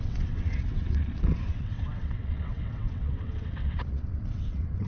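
Wind buffeting the microphone in a steady low rumble, with a dog's paws scuffing and scratching on gravel as she paws at a sunflower head. A single sharp click about four seconds in.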